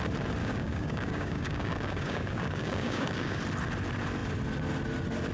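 Honda XR650L's single-cylinder four-stroke engine running at a steady road speed, with wind rushing over the microphone.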